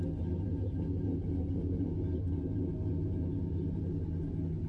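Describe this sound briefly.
2013 Chevrolet Silverado's V8 with a stage 2 cam idling steadily on a cold start, heard at the exhaust tip of a cat-deleted straight-pipe system with a Flowmaster muffler. The cam gives only a little chop, which the muffler largely covers.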